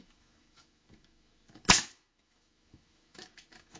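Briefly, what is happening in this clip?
Pneumatic nail gun firing nails one at a time through a wall-lining sheet into wooden studs.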